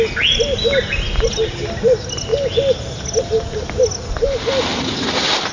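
Tropical forest ambience: a bird gives low hooting calls about every half second, often in pairs, over higher falling chirps from other birds and a thin insect buzz. A rushing noise swells near the end.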